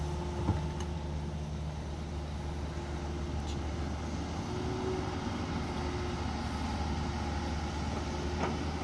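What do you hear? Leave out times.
Hitachi Zaxis 200 tracked excavator's diesel engine running steadily under load as it works, with a few sharp knocks, the last pair as the bucket tips soil and rubble into a dump truck.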